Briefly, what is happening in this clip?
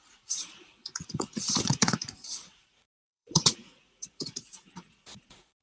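Typing on a computer keyboard.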